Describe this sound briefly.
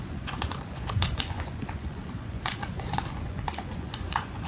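Small plastic toy packaging being picked and worked open by fingers and nails: faint, irregular crinkles and sharp little clicks of plastic.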